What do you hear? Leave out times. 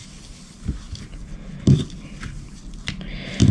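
Hands rustling and pulling apart strands of nautical rope, rearranging them against a wreath form.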